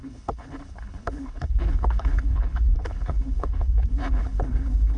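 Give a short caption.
Underwater sound picked up through an action camera's waterproof housing: a steady low rumble with many scattered sharp clicks and ticks.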